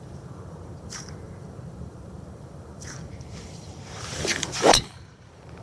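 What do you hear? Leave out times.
Two golf drives off the tee, each a sharp crack of a driver head striking the ball.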